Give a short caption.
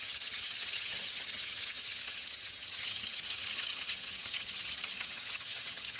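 Thin-sliced pork wrapped around kabocha squash slices sizzling in hot oil in a frying pan.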